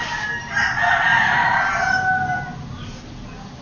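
A rooster crowing once: one long call of about two seconds that falls slightly in pitch and fades out.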